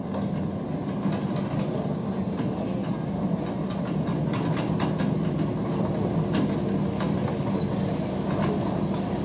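SANY crawler excavator travelling, its diesel engine running steadily while the steel tracks clank and rattle. A brief high squeal comes about seven and a half seconds in.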